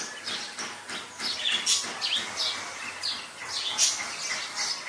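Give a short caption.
Wood rubbing and scraping as small wooden parts of a bird house are handled and worked by hand.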